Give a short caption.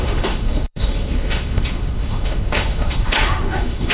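Children's chatter filling a classroom, with frequent light clinks and clicks of small hard objects being handled.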